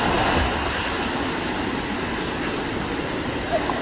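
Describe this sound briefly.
Artistic swimmers splashing into a pool as they jump in from the deck, over the general noise of a crowd in a reverberant indoor pool hall.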